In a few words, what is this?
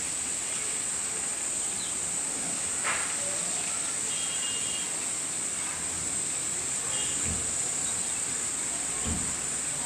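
background noise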